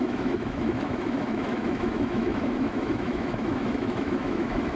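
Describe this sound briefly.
Summer toboggan sled running down a stainless-steel chute: a steady, loud rumble of the sled on the metal track.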